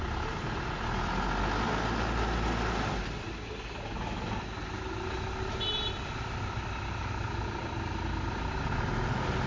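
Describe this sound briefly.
Diesel engine of a TMT dump truck running steadily while its hydraulics tip the loaded bed to dump sand.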